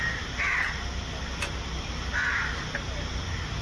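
Three short harsh caws from a bird, about one and a half to two seconds apart, over a low steady background rumble.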